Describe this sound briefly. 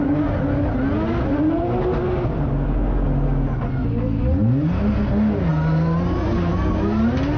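Drift car engine revving hard, its pitch climbing and dropping over and over as the throttle is worked, with tyres squealing.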